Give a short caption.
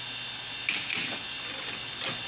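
Metal lathe running with a steady hum while a file is held against a spinning Smith & Wesson SD9VE pistol barrel to deburr its outer edge.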